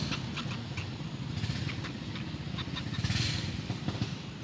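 A small engine running steadily with a low, rapid chugging, with light clicks and a brief rustle about three seconds in.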